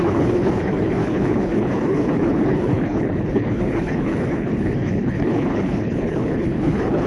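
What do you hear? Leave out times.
Go-kart engine heard from a camera mounted on the kart, running loud throughout. Its pitch dips and rises as the kart works through the corners.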